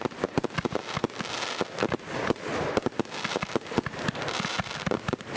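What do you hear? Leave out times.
Large fireworks display.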